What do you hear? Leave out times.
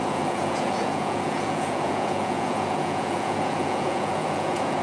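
Steady running noise inside a passenger train carriage at speed: wheels on the rails with a low, even hum.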